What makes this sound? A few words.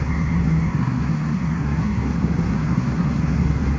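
vehicle engines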